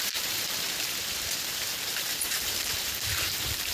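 Rain falling on garden foliage: a steady hiss with scattered drop taps, one louder tap just after the start.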